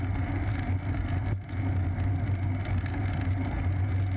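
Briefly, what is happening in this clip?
Steady loud rumble of road and wind noise picked up by a seat-post-mounted GoPro Hero 2 on a bicycle riding over damp pavement, with a few brief knocks from bumps in the road.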